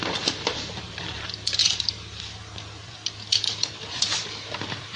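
Cardboard toy box with a clear plastic window being handled and opened by hand: scattered light clicks, taps and crinkles of cardboard and plastic, with a few sharper clicks a little past halfway.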